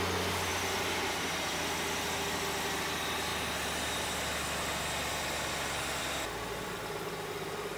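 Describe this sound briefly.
Diesel engine driving a 600-volt DC generator, running steadily while the generator lights a bank of incandescent lamps as a test load.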